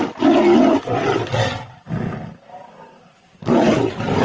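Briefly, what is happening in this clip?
Two tigers fighting, snarling and roaring.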